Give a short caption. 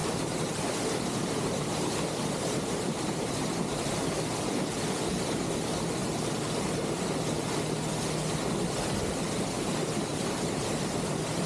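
Passenger boat under way, its engine droning steadily with a low hum, over a continuous rush of water at the bow and wind.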